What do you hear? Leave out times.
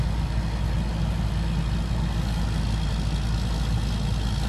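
Four-wheel-drive tractor's diesel engine running steadily while pulling an air drill.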